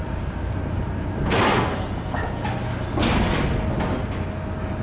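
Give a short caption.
Car ferry Queen of Capilano coming in to its berth, its engines giving a steady low rumble.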